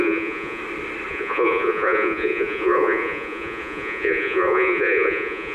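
A man's voice played back from a 1973 Nixon White House tape recording, thin and muffled with the low and high ends cut off, as on an old secretly made reel-to-reel tape.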